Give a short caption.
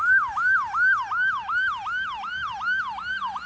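A fire engine's siren on a fast yelp.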